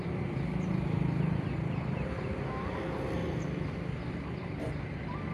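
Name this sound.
truck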